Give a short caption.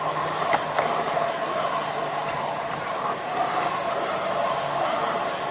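Garden-scale model train running along outdoor track.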